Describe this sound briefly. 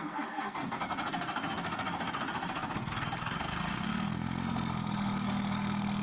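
Cummins 24-valve 5.9-litre inline-six turbodiesel of a 2002 Dodge Ram 2500 being cold-started in deep cold.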